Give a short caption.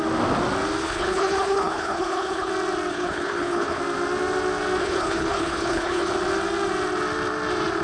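Brushless motors and HQ 5x4 propellers of a Mini-H FPV quadcopter whining steadily in flight, heard from the onboard camera.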